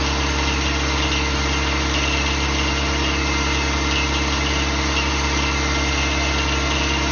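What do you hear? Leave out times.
Steady, loud drone of a diamond drill rig's engine running, unchanging throughout, with a few faint knocks of rock core being handled.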